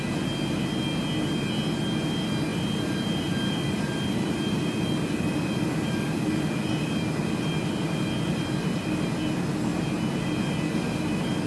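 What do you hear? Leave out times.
KBA Rapida 105 sheetfed offset printing press running: a loud, steady mechanical hum with several steady high whines over it.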